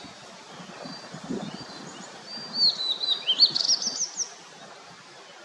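Blue-and-white flycatcher singing one phrase of clear whistled notes about two and a half seconds in: a few falling notes, then a quick run of rising ones. Fainter chirps of other small birds come before it, over a low steady background noise.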